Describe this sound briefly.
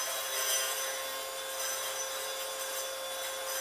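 Hilti DGH 130-22 cordless concrete grinder with a chamfer shroud, cutting a half-inch chamfer along the edge of a concrete wall: a steady grinding noise over a high motor whine.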